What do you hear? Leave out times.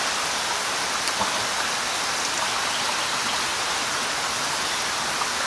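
Steady rain falling, an even hiss with no let-up. A few short high bird chirps break through it now and then.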